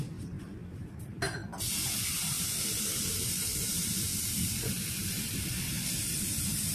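A couple of knocks from handling, then a steady hiss of running water that starts abruptly about two seconds in and cuts off shortly before the end.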